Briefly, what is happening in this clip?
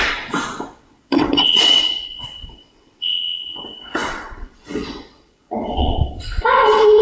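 Glass-paned double doors being swung shut.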